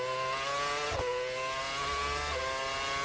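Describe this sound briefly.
Formula One 2.4-litre V8 engine at high revs, its pitch climbing steadily through the gears and swooping down in quick downshifts, several times over.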